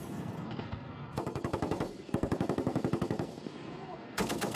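M2 .50-calibre heavy machine gun firing from a tripod in three bursts, each a rapid, even string of shots. A short burst comes just under one and a half seconds in, a longer one of about a second follows straight after, and a third starts near the end.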